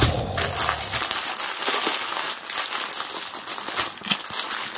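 Clear plastic packets of diamond-painting drills crinkling as they are handled, a continuous scrunching of thin plastic.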